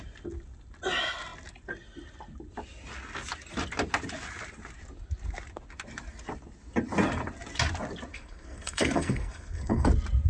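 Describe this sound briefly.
Irregular knocks and clunks of a boat-hook pole and handling against an aluminium dinghy's hull.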